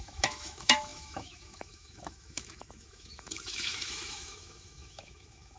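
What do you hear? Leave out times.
Water poured from a glass into a pot of fried chicken and masala, one glassful at a time.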